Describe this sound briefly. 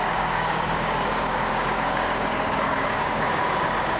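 Scania K113CL coach's rear-mounted six-cylinder diesel engine idling steadily, heard close to the engine grille.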